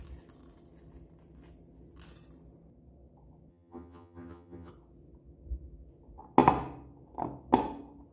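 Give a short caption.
Hand-handling sounds over a glass dish.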